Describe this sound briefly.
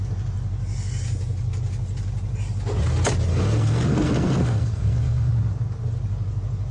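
Dodge D150 pickup's engine running with headers and no exhaust, heard from inside the cab.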